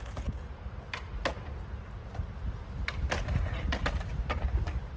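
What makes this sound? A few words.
skateboard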